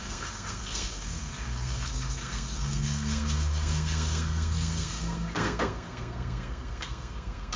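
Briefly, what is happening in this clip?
Water spraying from a grooming tub's hand shower onto a dog being bathed.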